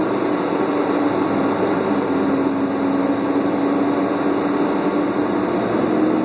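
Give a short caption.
Doosan CNG engine and Allison B400R transmission of a 2001 New Flyer C40LF city bus, heard from inside the passenger cabin while under way: a steady drone with a whine that rises slowly in pitch as the bus gathers speed.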